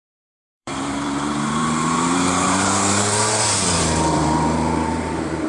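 A motor vehicle driving past, starting abruptly about half a second in. Its engine note climbs slowly and then drops about three and a half seconds in, and the hiss of the pass is loudest in the middle.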